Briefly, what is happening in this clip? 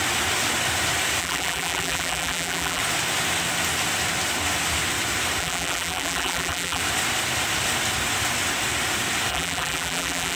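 Rain falling steadily on banana plants: a dense, even hiss with no breaks.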